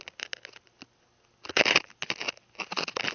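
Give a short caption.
Handling noise on a phone's microphone.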